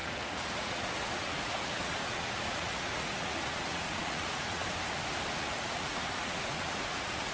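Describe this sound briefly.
Steady, unbroken rush of running water, an even hiss that holds the same level throughout.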